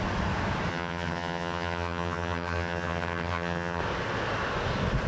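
Steady low rumble of a departing Airbus A380's jet engines, heard from a distance, with a short thump about four and a half seconds in. The sound drops away at the very end.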